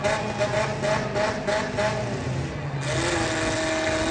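Demolition derby cars' engines running and revving hard, several at once, growing noisier about three seconds in.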